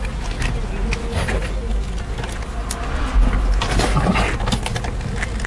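Scattered light clicks and taps of a precision screwdriver turning screws out of an ASUS Strix GTX 1080 graphics card, with handling noise as the card is held and moved.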